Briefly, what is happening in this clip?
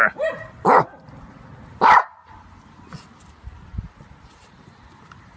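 Small terrier barking while playing tug with a rope toy.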